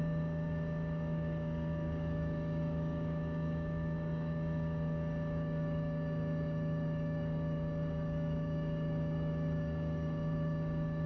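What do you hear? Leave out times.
Hummingbird helicopter's engine and rotor running steadily, heard from inside the cabin: a loud, even drone with a strong low hum and a set of steady higher tones over a low rumble.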